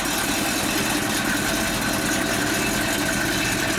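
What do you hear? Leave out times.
The 1972 Chevrolet Chevelle's 454 big-block V8 running.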